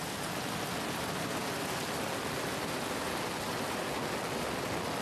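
Torrential rain and muddy floodwater rushing across a mountain road, a loud, steady rush of water.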